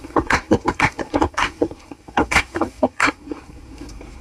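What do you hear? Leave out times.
Irregular light knocks and clicks as a Dana 44 differential carrier is tapped down into its axle housing through a wooden block. The carrier resists seating: the bearing preload is set too tight.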